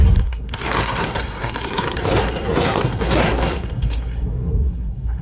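Clear plastic bag crinkling and rustling as it is handled and laid down, starting with a soft thump and dying away about four seconds in.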